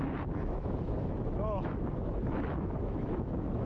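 Loud, steady wind rushing over the microphone of a vehicle moving at speed, with a brief voice sound about one and a half seconds in.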